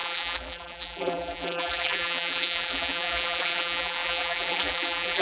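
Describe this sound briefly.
Masala- and flour-coated paneer cubes sizzling as they drop into hot oil in a metal kadhai, the sizzle starting suddenly and carrying on as they fry. A spatula clinks and scrapes against the pan now and then as the cubes are stirred.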